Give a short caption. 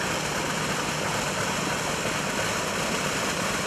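Douglas DC-7's Wright R-3350 radial piston engines running on the ground with propellers turning, a steady, loud drone.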